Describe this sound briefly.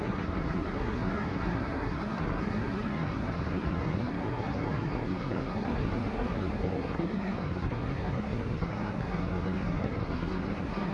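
Yamaha FZ1 sportbike's inline-four engine running at a steady cruising speed, mixed with heavy wind and road noise on the microphone. There is no revving or shifting, just an even, loud rush.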